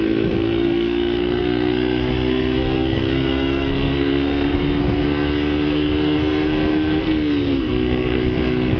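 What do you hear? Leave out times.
Motorcycle engine running on the move.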